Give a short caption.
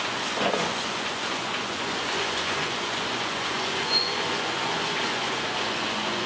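Eatery background noise: a steady rushing hiss.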